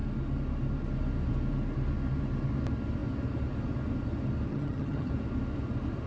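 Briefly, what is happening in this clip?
Heavy truck's diesel engine running steadily at a low even hum, with a couple of faint clicks late on.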